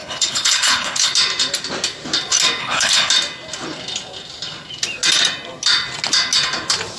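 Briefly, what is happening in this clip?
Irregular metallic clicks, taps and clinks, some ringing briefly, from a bicycle wheel and its axle hardware being handled and fitted into the frame during repair.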